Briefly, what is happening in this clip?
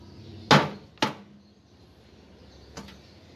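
A homemade meat cleaver, made from an old circular saw blade, chopping raw meat on a wooden log block.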